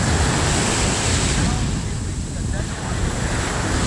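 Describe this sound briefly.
Wind buffeting the microphone over surf on a shore.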